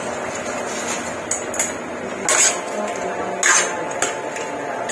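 Utensils knocking and scraping against a steel wok as vegetables are tipped in and stir-fried, over a steady low hiss. There are two louder clanks in the middle.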